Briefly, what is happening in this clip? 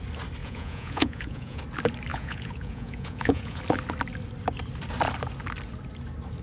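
Water sloshing and splashing in a basin as a block of dusty sand-cement is dipped and crumbled by hand, with wet sand squeezed and dropped back into the water.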